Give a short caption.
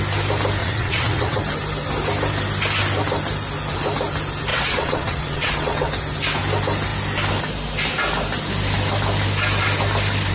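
Automatic brazing machine for copper terminals running.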